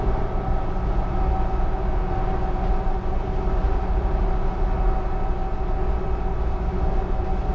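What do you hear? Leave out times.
Interior sound of a New Flyer D60LFR articulated diesel bus under way, heard from inside the passenger cabin: a loud, steady drone with a few held humming tones from the engine and drivetrain.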